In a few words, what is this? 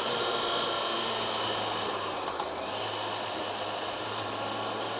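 motorcycle engine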